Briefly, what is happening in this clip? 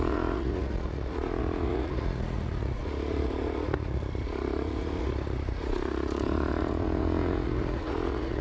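Suzuki DR-Z400SM single-cylinder four-stroke engine through an FMF PowerCore 4 exhaust, ridden hard in a wheelie.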